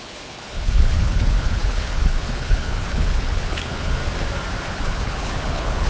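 Wind buffeting the camera microphone: a loud, uneven low rumble that starts suddenly about a second in, over faint steady hiss.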